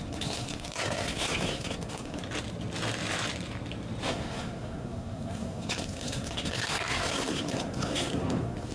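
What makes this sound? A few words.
foil wrapper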